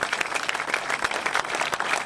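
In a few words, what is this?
crowd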